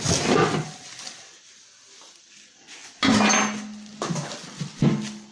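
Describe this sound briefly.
Cardboard box and plastic wrapping of a smoker's parts being handled, rustling on and off with several knocks.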